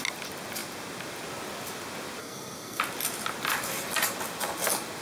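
Fish-shaped crackers and a ceramic bowl clicking and clinking as a cat gets at them: two sharp clicks right at the start, then a run of light, irregular taps over the last couple of seconds.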